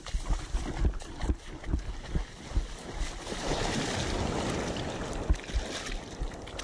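Surf washing in the shallows with wind buffeting the microphone. From about halfway through, water splashes around the hands as a snook is lowered into the surf and kicks free.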